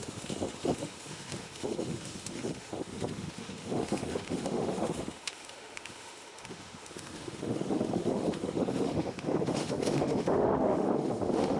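Wind buffeting the microphone and tyre and road noise while riding along a road. The noise drops for a moment around the middle, then gets louder again.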